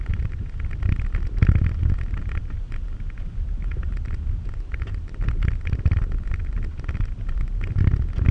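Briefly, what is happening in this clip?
Vehicle driving over a bumpy dirt trail, heard from inside the cab: a steady low rumble of engine and tyres, with frequent small knocks and rattles from the body.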